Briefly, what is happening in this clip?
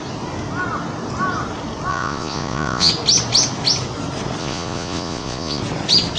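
Small birds calling: a run of short arching chirps.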